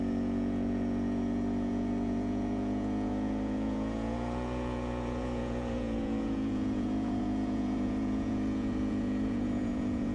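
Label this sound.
ATV engine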